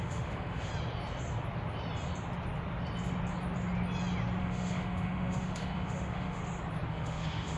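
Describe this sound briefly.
Wild birds chirping and calling in a dawn chorus: many short chirps and several quick trilled runs of notes, over a steady low rumble.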